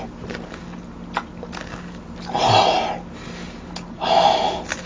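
A man huffing air out hard through an open mouth to cool a mouth burning from very spicy chicken: three breathy exhalations, one at the start, one about two and a half seconds in and one about four seconds in, with faint mouth clicks between them.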